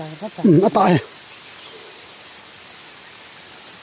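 A person's voice for about the first second, then a steady faint outdoor hiss.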